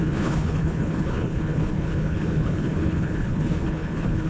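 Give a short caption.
Small single-cylinder sport motorcycles held near top speed in sixth gear, about 145 km/h, the engine note mixed with wind rush. First a Yamaha R15 V3.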